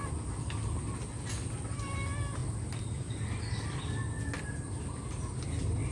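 A few short pitched animal calls: a brief one at the start and a longer, wavering one about one and a half seconds in, with fainter ones near the middle. They sit over a steady low rumble and a thin, steady high whine.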